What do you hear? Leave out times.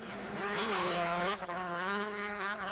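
Motocross dirt bike engines running at high revs.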